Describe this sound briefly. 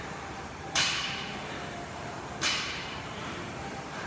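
Barbell loaded with bumper plates touching down on the rubber gym floor between deadlift reps.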